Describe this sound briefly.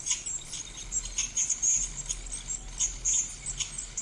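Piezoelectric ultrasonic dental scaler (Baolai B5) with its tip working along a dog's teeth to chip off tartar: a high-pitched hissing chatter full of small clicks.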